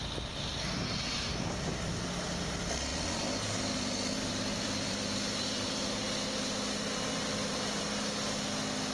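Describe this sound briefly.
Large diesel tractor engines working in the field with a steady low drone.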